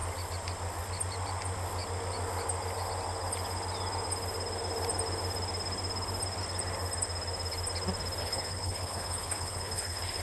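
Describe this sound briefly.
Insect trilling steadily at one high pitch in two long stretches.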